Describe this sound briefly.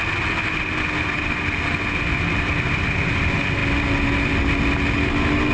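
Sport motorcycle engine running at track speed under heavy wind rush.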